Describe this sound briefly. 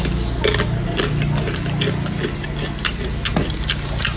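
Crunchy bim bim snack being chewed close to the microphone: scattered crunches and sharp clicks.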